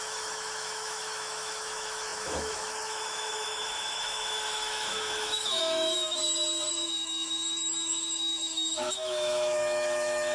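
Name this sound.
CNC router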